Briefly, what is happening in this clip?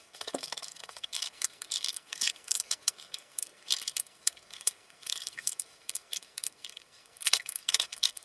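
Lipstick cases clicking and tapping as they are lifted out of a drawer and set down one after another on a hard cabinet top, knocking against each other, with many quick clicks in an uneven rhythm.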